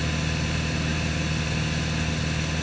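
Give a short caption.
Single-engine propeller plane's engine and propeller droning steadily, heard inside the cabin.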